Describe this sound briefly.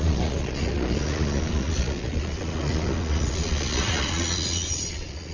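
Covered hopper grain cars of a freight train rolling past close by: a steady low rumble of steel wheels on rail with irregular clicks as the wheels pass.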